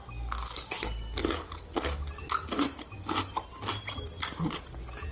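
Biting into a homemade dill pickle spear, then chewing it with a string of irregular crunches.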